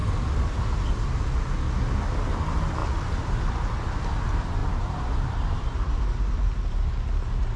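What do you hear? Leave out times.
Steady road traffic noise: a continuous low rumble of vehicles on a wet town street.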